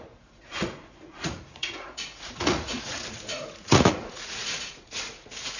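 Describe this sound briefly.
Computer parts being handled around an open PC case.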